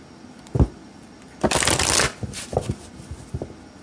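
A deck of cards being shuffled: one brief burst of about half a second near the middle, with a soft thump before it and a few light clicks after.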